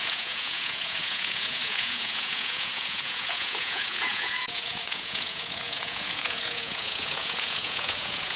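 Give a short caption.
Pieces of climbing perch (koi fish) sizzling as they fry in oil in a metal wok, a steady hiss with scattered small pops.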